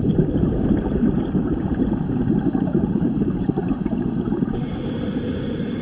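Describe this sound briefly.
Scuba diver breathing out through a regulator underwater.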